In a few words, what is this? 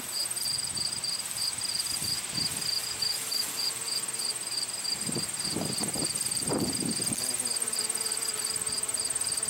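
cricket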